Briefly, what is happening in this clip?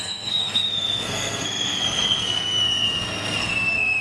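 Small gas turbine engine running with a loud roar and a high steady whine.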